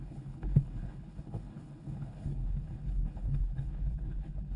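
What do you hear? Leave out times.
Muffled rumble of a bicycle rolling slowly on a path, picked up by a camera mounted on the bike.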